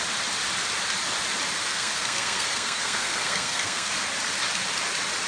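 Steady, even rush and splash of falling water, like heavy rain, with no change throughout.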